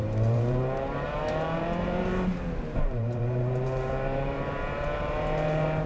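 1993 Renault Clio 1.2's four-cylinder engine, with a broken exhaust, heard from inside the cabin accelerating hard. The revs climb for about three seconds, drop at a gear change with a short thump, climb again through the next gear, then fall away near the end.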